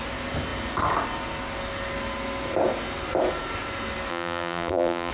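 Kitchen knife slicing strawberries on a plastic cutting board: four separate knocks of the blade on the board at uneven intervals.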